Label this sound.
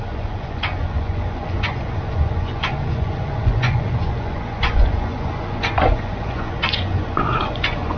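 clock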